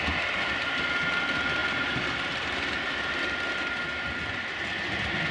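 Model railway trains running on a layout: a steady mechanical hum with a high, even whine from the locomotives and rolling stock on the track.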